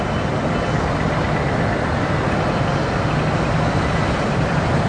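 Steady outdoor background noise: an even low rumble with a fainter hiss above it and no distinct events.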